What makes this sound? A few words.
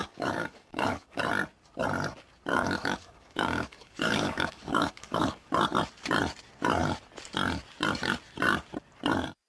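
wild boar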